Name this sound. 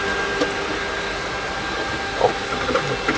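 aircraft cockpit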